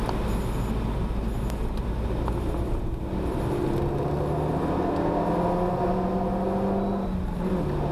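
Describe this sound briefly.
Renault Mégane RS250's turbocharged four-cylinder engine, heard from inside the cabin, pulling hard on track. Its pitch climbs under acceleration and drops at each gear change, several times over, under a steady haze of tyre and wind noise.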